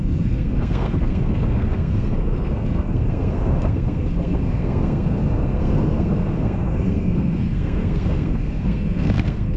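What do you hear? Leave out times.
Wind buffeting the microphone of a camera carried on a mountain bike riding a cross-country trail, with frequent short knocks and rattles from the bike over rough ground.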